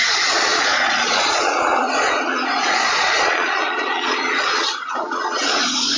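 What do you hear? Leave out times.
Four-stroke ATV engine running as the quad drives across sand, largely covered by loud wind rush on the microphone.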